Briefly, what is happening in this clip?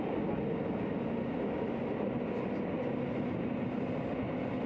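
Hokuso Railway 9000 series commuter train running underground: a steady rumble of wheels on rail.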